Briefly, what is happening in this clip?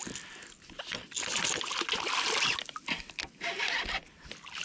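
A hooked bass thrashing and splashing at the surface beside a kayak, in irregular bursts of splashing with sharp clicks and knocks from the rod, reel and hull in between.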